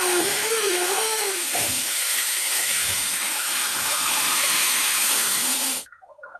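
Water poured in a steady stream into a wok of simmering beef tripe curry: an even splashing rush that cuts off suddenly about six seconds in.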